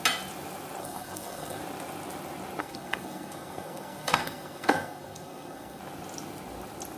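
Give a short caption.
Batter-coated chilli bajji fritters deep-frying in hot oil in a steel kadai: a steady bubbling sizzle with a few sharp clicks.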